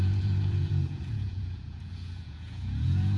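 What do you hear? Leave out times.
Lifted Ford Ranger pickup's engine running under load as it tows a kiddie pool on a rope over grass, the revs rising and falling several times.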